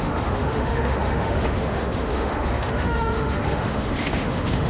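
Insects chirping in a fast, even pulse of about eight strokes a second, over a low steady rumble.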